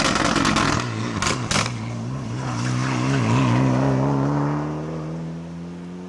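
Rally car going past flat out on a closed stage, loudest just as it passes, then pulling away with its engine note climbing steadily under hard acceleration. Two sharp cracks come about one and a half seconds in, and another short burst comes near the end.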